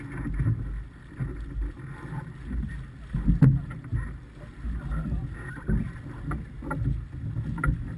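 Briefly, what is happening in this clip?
Water rushing and splashing along the hull of a heeled sailboat under way, with a gusty low rumble and scattered knocks.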